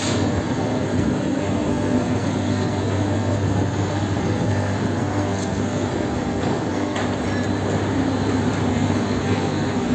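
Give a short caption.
Steady, loud rumble and hum of sugar-mill cane-unloading machinery running, with a few faint clicks.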